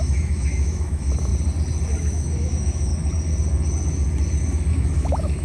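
Insects keep up a steady, high-pitched trill over a low, continuous rumble. A single short rising chirp comes about four and a half seconds in.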